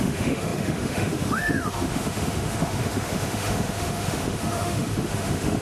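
Wind buffeting the microphone on a moving motorboat, over the engine's steady drone and the rush of water, with a few faint distant shouts.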